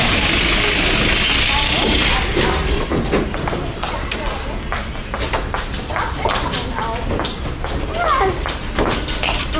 renovierungsarbeiten and en hausfassaden in den wohnblöcken, nachmittags
soundmap nrw:
social ambiences, topographic field recordings